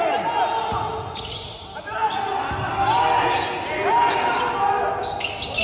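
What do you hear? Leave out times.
Basketball shoes squeaking in short bursts on a hardwood gym floor, with a ball bouncing, during a game.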